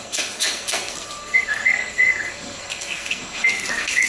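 A person whistling short, flat notes at two pitches in a few quick groups, as a command to dogs. Sharp clicks are scattered between the whistles.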